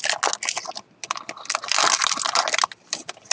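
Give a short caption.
Plastic and cardboard wrapping on a sealed box of Strata baseball cards being torn and crinkled by hand as it is opened: a long run of crackling rustles with short pauses.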